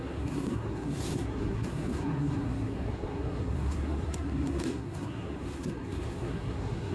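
Plastic-wrapped coils of electrical cable being handled, giving a few short knocks and clicks, the sharpest about a third of half a second in and others about four and a half and five and a half seconds in, over a steady low background hum.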